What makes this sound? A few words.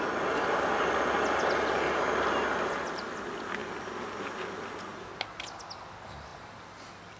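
pouring water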